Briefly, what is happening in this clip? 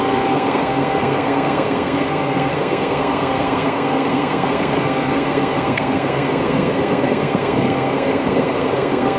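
Distant Rhaetian Railway electric train, led by an ABe 8/12 Allegra unit, running along the valley.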